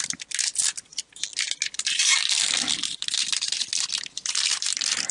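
Foil wrapper of a Magic: The Gathering set booster pack being torn open and crinkled: an irregular run of short ripping and crackling noises, loudest about halfway through.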